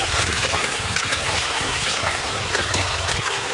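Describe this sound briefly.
Water running out of a concrete farm drain pipe and splashing into a shallow muddy pool, with small splashes scattered through it. A low rumble under it stops and starts a few times.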